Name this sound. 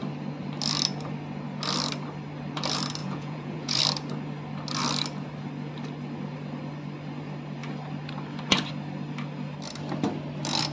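ratchet wrench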